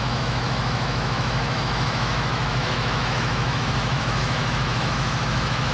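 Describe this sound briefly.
Airport engine noise: a steady low hum under a wide roar.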